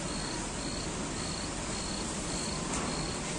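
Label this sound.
insect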